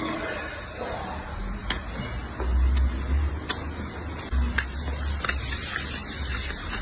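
Hand-held hoof tool scraping and clicking against a horse's hoof, with a few sharp clicks over a low rumble that swells and fades.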